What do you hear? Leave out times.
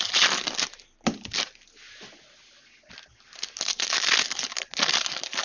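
Trading card pack wrappers being torn open and crinkled by hand. There are four spells of loud crackling and tearing, with short lulls between.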